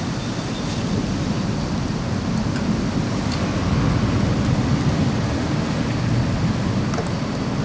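Storm wind blowing hard, a steady rushing noise that also buffets the microphone, swelling a little midway.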